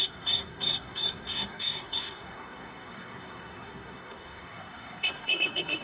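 Car horns honking in a run of rapid short toots, going quiet for a couple of seconds in the middle, then tooting again near the end.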